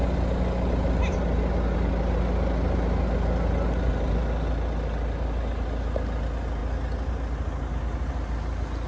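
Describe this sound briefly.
A road vehicle drives past.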